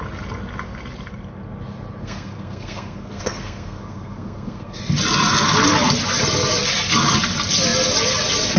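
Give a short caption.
Kitchen tap running into a stainless steel sink as raw beef is rinsed by hand, water splashing over hands and meat. The flow is much quieter through the long middle stretch.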